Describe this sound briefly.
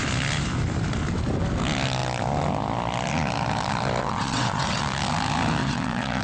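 Motocross dirt bike engines running hard on the track, their pitch rising and falling repeatedly as the riders open and close the throttle through jumps and turns.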